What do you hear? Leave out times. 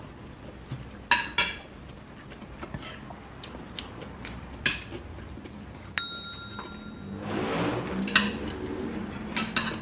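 Metal spoons and forks clinking and scraping against ceramic plates and serving dishes as two people eat.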